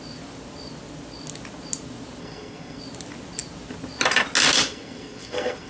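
Small scissors trimming a nail-polish sticker over a paper towel: a few light snips and clicks, then a louder brief scraping rustle about four and a half seconds in.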